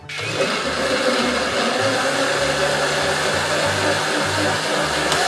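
Countertop electric blender switched on about a third of a second in and running steadily, blending strawberries and milk. Its motor note rises a little near the end.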